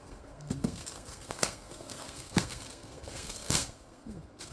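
Shiny metallic foil gift wrap being crinkled and torn off a box by hand, in a handful of sharp crackling rips and rustles.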